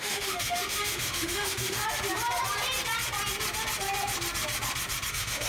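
Double-edged carving knife blade rubbed in quick, even strokes across wet waterproof sandpaper: a steady scratchy rasping of many short strokes a second, starting just after the beginning.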